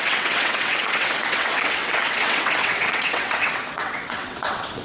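Audience applauding, the clapping thinning out to a few scattered claps near the end.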